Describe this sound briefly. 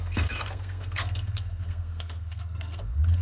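Metal clinking of a wrench and loose bolts and hardware while a seat-belt mounting bolt is worked on, in scattered sharp clicks.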